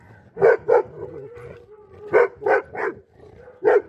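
A dog barking during rough play: two barks about a second in, three in quick succession from about two and a half seconds, and one more near the end.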